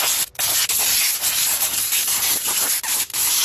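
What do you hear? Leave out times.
Aerosol brake cleaner spraying onto steel connecting rods.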